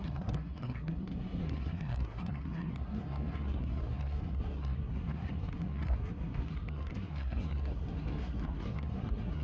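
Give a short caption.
Wind buffeting the microphone of a bike-mounted camera on a fast coasting descent at about 40 mph: a steady, heavy rushing noise with frequent crackles.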